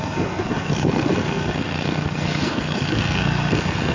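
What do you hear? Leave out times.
A vehicle engine running steadily, with wind buffeting the microphone over it.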